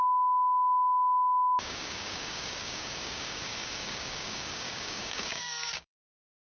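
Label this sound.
TV static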